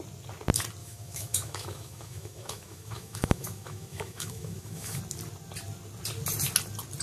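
Close-up chewing and soft wet mouth sounds of a person eating rice, egg and mutton curry by hand, with scattered small clicks as the fingers work the rice on the plate. Two sharper ticks stand out, about half a second in and midway.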